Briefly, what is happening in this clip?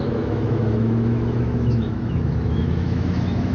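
Car traffic on a road.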